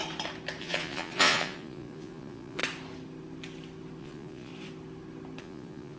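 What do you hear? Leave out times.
Light kitchen-counter clatter: a run of small knocks and clicks of a utensil and items being handled.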